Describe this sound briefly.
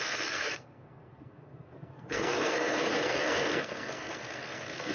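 Power ratchet spinning a brake caliper bracket bolt out.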